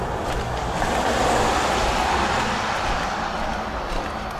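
A vehicle passing by: a rush of noise that builds about a second in and fades away near the end.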